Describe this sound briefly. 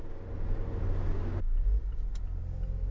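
Mazda ND MX-5 Miata's 2.0-litre SkyActiv four-cylinder, fitted with a Skunk2 4-1 header and Remark cat-back exhaust, heard from inside the cabin while driving. The engine note climbs in pitch through each gear and drops back at the shifts.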